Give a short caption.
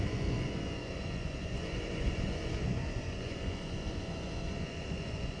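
Motorcycle engine running steadily with wind rush while riding a dirt track.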